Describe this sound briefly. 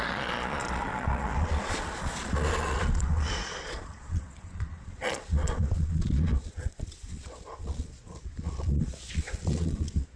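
A vehicle driving past on the road.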